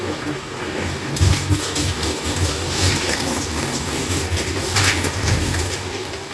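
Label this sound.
water tap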